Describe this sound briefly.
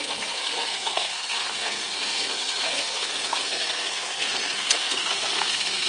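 Water rushing steadily out through an open purge valve and drain hose as air is purged from a zone of a hot-water heating system.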